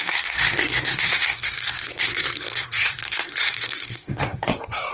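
Fast, scratchy rustling and scraping for about four seconds, then a short kitten mew falling in pitch near the end.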